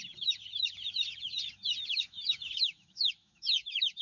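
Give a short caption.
A flock of five-day-old Freedom Ranger chicks peeping.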